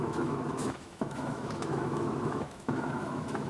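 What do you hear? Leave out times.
Small wheels of a rolling bag rumbling along a hard floor with a steady hum.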